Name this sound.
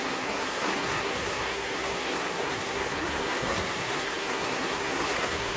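rain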